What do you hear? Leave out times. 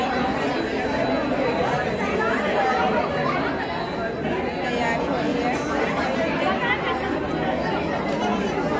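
Crowd chatter: many children and adults talking over one another at a steady level in a busy room.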